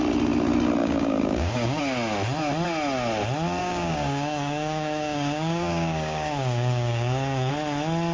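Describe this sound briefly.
Holzfforma G660 chainsaw, a Chinese clone of the Stihl 066 with a big two-stroke engine, running at full throttle while cutting through a log. Its pitch sags as the chain bites under load and sweeps back up as the cut eases, several times over. It is running on its out-of-the-box carburettor settings.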